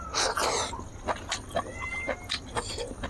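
Wet chewing and lip-smacking clicks of a man eating rice and curry by hand, with two short high animal calls, one falling in pitch at the start and one rising about one and a half seconds in.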